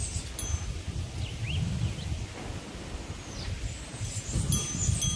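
Wind chimes ringing with a few light, high strikes about half a second in and again near the end, over a low wind rumble on the microphone. A few faint rising chirps come in the middle.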